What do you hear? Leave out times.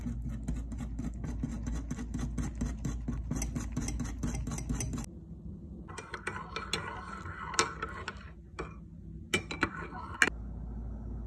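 Wire whisk stirring soup in a metal saucepan, its wires ticking rapidly and clinking against the sides of the pot.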